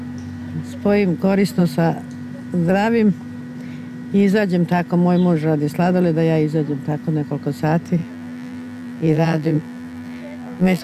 Kalemegdan, (Ice cream lady) Belgrade - Prodavacica sladoleda (Ice cream lady)
15 June 2011